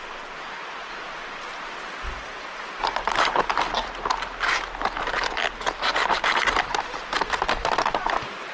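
A dense run of rustling and crackling starts about three seconds in and stops about five seconds later, with faint background before and after.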